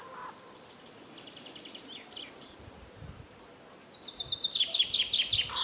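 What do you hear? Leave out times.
Songbird singing.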